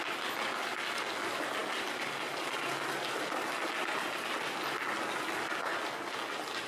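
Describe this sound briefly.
Bicycle tyres rolling over a gravel rail-trail surface: a steady crunching hiss scattered with many small clicks and rattles.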